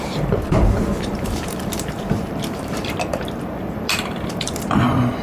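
Close-miked wet eating sounds from a person eating, with a sharp knock about half a second in and a few lighter knocks and clicks after the middle.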